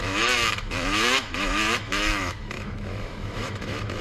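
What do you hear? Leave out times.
Dirt bike engine revving up and down again and again while being ridden over rough rocky ground, with frequent knocks and clatter from the bike and the rocks.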